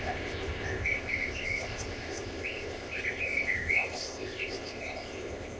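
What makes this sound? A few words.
birds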